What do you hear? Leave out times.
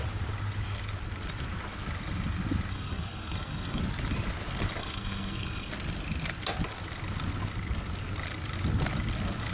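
Bicycle riding on paved paths: steady low rumble of wind on the handlebar-mounted microphone and tyre noise, with a few sharp clicks and rattles from the bike over bumps.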